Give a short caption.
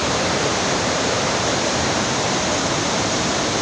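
Rushing mountain stream tumbling over rocks: a steady, even rush of water.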